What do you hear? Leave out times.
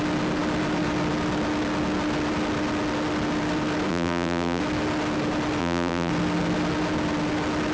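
Steady mechanical hum with one constant tone, over an even hiss.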